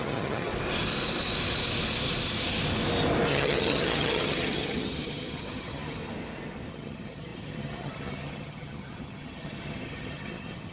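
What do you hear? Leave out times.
Passenger train of red regional coaches running past on the near track.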